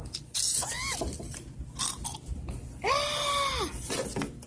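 A child's high-pitched wordless vocal sounds, a short rising-then-falling squeak about a second in and a longer held 'ooh' about three seconds in, amid rustling from handling the phone.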